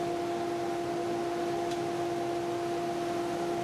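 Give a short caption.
Workshop dust extraction system running, a steady hum with a rush of air as it draws suction through the router table's openings.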